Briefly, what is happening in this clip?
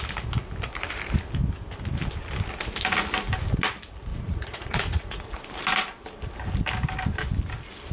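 Plastic candy wrappers crinkling and rustling as a snack bag is opened and small wrapped candies are handled, with irregular crackles and a few louder crinkles.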